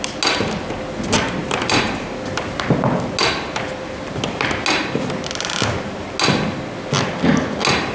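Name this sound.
metronome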